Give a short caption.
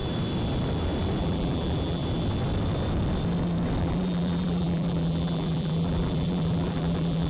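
Loud wind rushing over the microphone of a phone strapped to a flying RC glider, with a steady low hum and a thin high whine that hold through the flight; the hum drops out briefly a few times.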